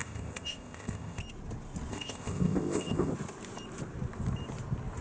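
A car's dashboard tick-beep repeating steadily about every three-quarters of a second, over the low running of the engine, with a swell of low rumble around the middle.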